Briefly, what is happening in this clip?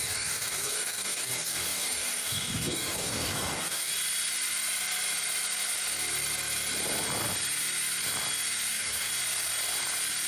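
Cordless drill running a paddle mixer, stirring black epoxy resin in a plastic bucket with a steady motor whir.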